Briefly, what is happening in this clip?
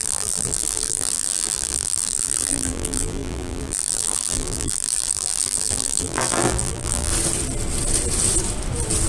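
Small clear plastic bags holding action-camera mounts crinkling in irregular bursts as they are handled, with a couple of light knocks.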